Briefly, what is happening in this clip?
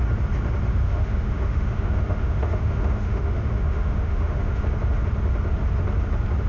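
Tugboat's diesel engines running steadily under load, a loud low rumble with a constant hum, while its propeller churns up wash astern.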